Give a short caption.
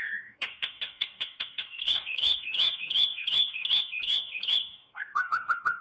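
Common (Indian) myna singing.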